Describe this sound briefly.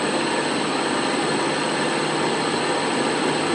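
Vintage 1950s pillar drill, its motor run from a VFD, running steadily while its twist drill bores into a block of steel held in a vise.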